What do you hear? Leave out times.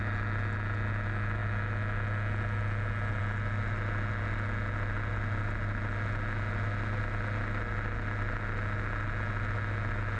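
Quicksilver Sport 2S ultralight's two-stroke engine and pusher propeller running steadily in cruise flight, a constant loud drone.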